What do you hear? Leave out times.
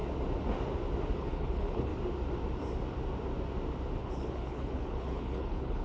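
R62A subway car in motion, heard from inside the car: a steady rumble of wheels on rail with the car body rattling.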